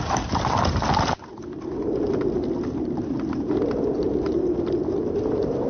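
Horses' hooves clattering in a dense run of hoofbeats, which stops abruptly after about a second and a half. A steady, slowly wavering drone follows, with faint ticks.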